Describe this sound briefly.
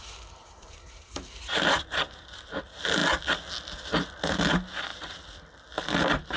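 Kitchen knife cutting through a bunch of fresh wild garlic leaves on a cutting board.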